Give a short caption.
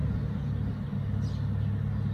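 A steady low rumble.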